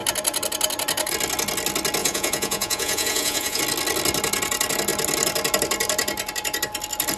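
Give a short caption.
Wood lathe spinning a large wooden stump blank while a hand-held turning tool cuts into it: a steady mechanical hum under a dense scraping of tool on wood.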